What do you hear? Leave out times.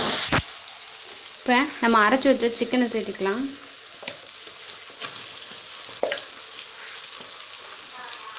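Onions, tomatoes and curry leaves sizzling in hot oil in a metal kadai.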